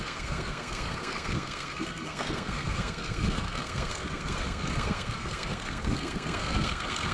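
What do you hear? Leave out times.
Wind buffeting the microphone in irregular gusts, over a steady wash of small lake waves against a concrete shore.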